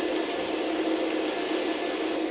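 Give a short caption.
HO-scale model train, a Tomix EF64 locomotive hauling 115-series cars, running on track with a steady whirring hum of motor and wheels.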